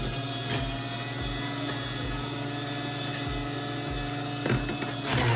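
Electric centrifugal juicer's motor running with a steady whirring hum. Near the end the sound gets louder and the whine falls in pitch as pineapple is pushed into the feed chute and the motor takes the load.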